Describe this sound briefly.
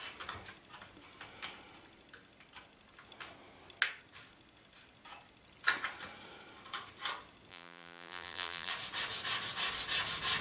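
Hand sanding of the wooden strip planking on a model sailboat hull: brisk back-and-forth rubbing strokes.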